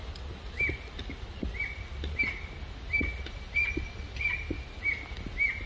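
Footsteps on a hiking trail, with a short high squeak about as often as each step that stops shortly before the end.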